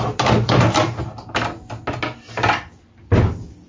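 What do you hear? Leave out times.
Irregular knocks, thuds and rustling from things being handled, with a handful of sharper clicks standing out.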